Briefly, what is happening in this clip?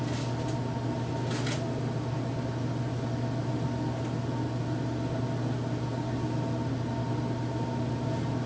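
Steady hum of a running household appliance or fan.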